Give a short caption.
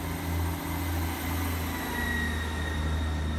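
Class 158 diesel multiple unit idling at the platform.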